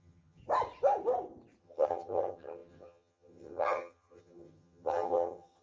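A dog barking repeatedly, in short clusters of barks with brief gaps between them.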